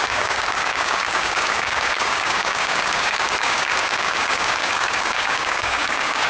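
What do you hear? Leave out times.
Audience applauding.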